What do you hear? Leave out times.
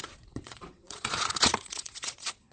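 Foil wrappers of 2022 Topps Chrome Sonic baseball card packs crinkling and tearing as the packs are handled and opened by hand. The sound comes as a string of short rustling bursts with brief pauses between them.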